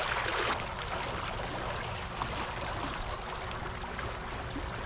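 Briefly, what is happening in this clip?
Steady wash of pond water rippling and moving among shoreline rocks, pushed into a current by a submerged de-icer.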